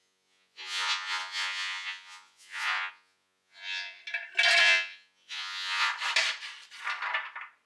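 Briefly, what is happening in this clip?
Roasted hazelnuts and cashews rattling and clattering on a metal baking tray in a run of separate bursts.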